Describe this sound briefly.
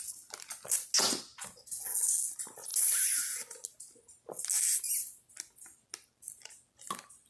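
Orange juice leaking from the snipped corner of a plastic zip-top bag and being slurped from it: an irregular series of short wet sucking, dripping and splashing noises.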